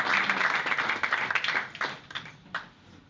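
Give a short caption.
Audience applauding.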